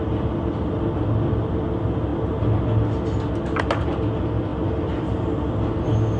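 Interior sound of a KiHa 120 diesel railcar: a steady engine drone with a low hum that swells and fades about every second and a half, and a sharp click about three and a half seconds in.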